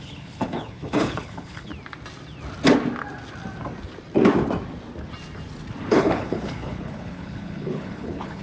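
A few loud knocks and thumps, roughly one to two seconds apart, over a low steady hum that strengthens in the second half.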